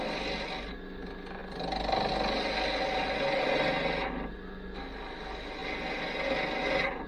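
A lathe tool cutting into spinning green cherry wood on a wood lathe, in three scraping passes, the last two a couple of seconds each, with the lathe running steadily between them.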